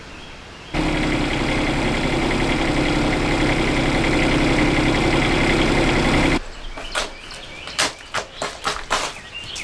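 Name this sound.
excavator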